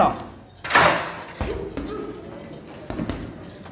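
Short non-word vocal sounds: a brief exclamation falling in pitch, then a breathy exhale about a second in, with a short soft knock a little after three seconds.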